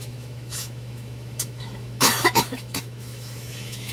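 A person coughing in a quick run of about four coughs a little past two seconds in, a reaction to the burn of extra-spicy fire noodles.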